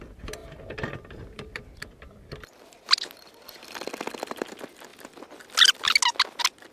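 Hand-tool work on a jacked-up car: scattered small clicks and knocks, a fast run of fine ticks midway, then several loud metallic scrapes near the end as a spider wheel brace is worked on the wheel nuts.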